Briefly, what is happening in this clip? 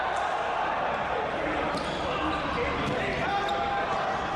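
Players shouting and calling to one another during a dodgeball rally, with dodgeballs bouncing and striking the hardwood floor in sharp knocks scattered through, all echoing in a gymnasium.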